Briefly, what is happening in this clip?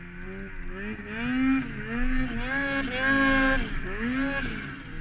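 Ski-Doo 850 turbo snowmobile's two-stroke engine revving up and down again and again as the throttle is worked. It works hard pushing through deep, heavy snow.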